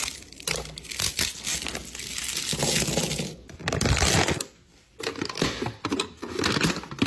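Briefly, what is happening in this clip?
ASMR-style snack restocking: plastic packaging crinkling and tearing, and peanuts pouring and rattling into a small clear plastic container, with sharp clicks and knocks of the containers. The sounds come in separate stretches that cut off suddenly.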